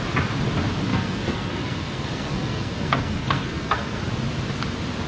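Steady rushing of a rocky mountain river. Footsteps on a path of dry leaves and dirt: a couple near the start, then three quick ones about three seconds in.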